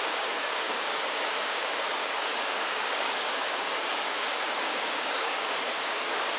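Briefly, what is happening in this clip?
Steady rush of a small river running over rocky riffles.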